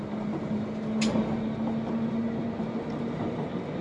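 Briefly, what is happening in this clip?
Manx Electric Railway electric tramcar running along the track, heard from inside its front cab.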